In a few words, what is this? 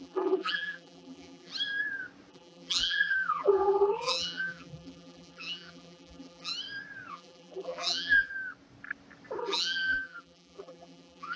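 kitten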